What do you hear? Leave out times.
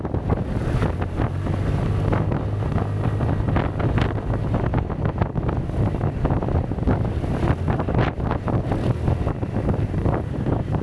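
Wind rushing and buffeting against the microphone on a moving scooter, over the steady drone of the Kymco Xtown 300i's single-cylinder engine.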